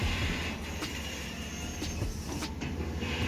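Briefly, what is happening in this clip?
Hydraulic excavator's diesel engine running steadily under load while the boom and bucket dig in wet mud.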